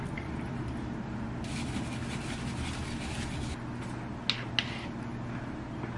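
Sesame seeds shaken from a glass shaker onto a plate, a dry rattling hiss lasting about two seconds. Two sharp clicks follow about four and a half seconds in, over a low steady hum.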